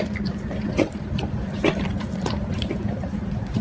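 A dog licking food off a person's fingers: faint, scattered wet licks and smacking clicks.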